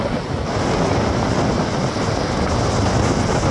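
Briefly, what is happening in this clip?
Very rough storm surf breaking on a beach in gale-force wind, with heavy wind buffeting the microphone.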